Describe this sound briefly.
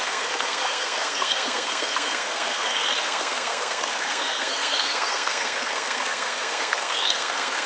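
A shallow river flowing steadily over stones and gravel, an even rush of water.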